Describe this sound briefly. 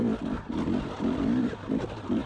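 Enduro motorcycle engine heard from on board the bike.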